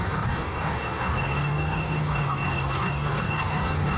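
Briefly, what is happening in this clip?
Steam locomotive approaching from a distance.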